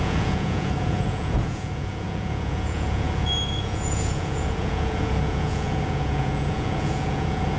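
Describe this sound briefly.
Diesel engine and transmission of a Dennis Dragon double-decker bus heard from inside the lower deck, the pitch rising and falling again and again as the bus speeds up and slows.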